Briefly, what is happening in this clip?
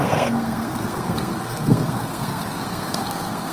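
Footfalls and small clicking steps on a hard floor.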